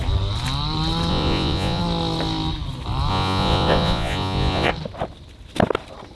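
A cow mooing twice, two long low calls that each rise, hold and fall away. Near the end comes a sharp knock and a couple of thuds as rigid foam insulation boards are set down on a stack.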